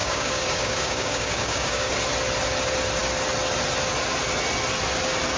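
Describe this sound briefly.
Car wash dryer blowers running with a steady rush of air and a faint steady whine.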